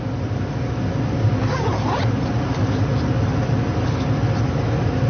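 Zipper of a soft Fluke meter case being pulled open, a short scraping run about one and a half seconds in followed by a few light handling ticks, over a steady machinery hum.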